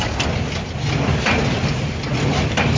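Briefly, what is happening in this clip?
CLAAS Markant 50 small square baler working behind a UTB DT445 tractor: the tractor's diesel engine runs steadily under a constant clatter of knocks and clicks from the baler's pickup and plunger as it gathers hay and presses bales.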